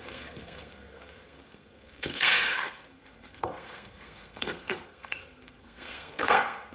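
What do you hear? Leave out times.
Knife chopping onion, chillies and tomatoes on a cutting board: irregular sharp strikes.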